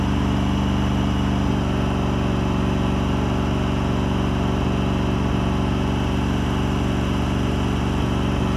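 John Deere LX188 lawn tractor's Kawasaki engine running steadily and evenly on its original carburetor, after a fuel pump and fuel line replacement that got it running well again.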